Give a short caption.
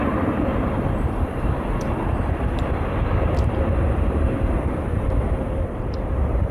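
Jet airliner engines: a steady, heavy rumble that slowly fades as the aircraft draws away.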